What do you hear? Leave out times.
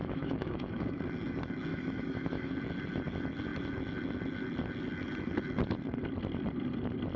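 Steady rush of road-bike tyre and wind noise while riding, with many small ticks and rattles.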